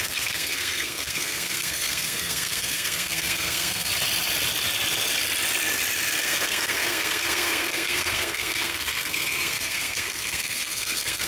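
Battery-powered Plarail toy shinkansen trains running on blue plastic track: a steady whir of the small motors and plastic gearboxes, with a stream of light clicks from the wheels passing over the track joints.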